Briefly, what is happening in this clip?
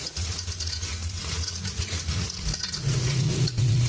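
Sizzling in a hot wok as sea snails in their shells are stir-fried in oil with a spice paste.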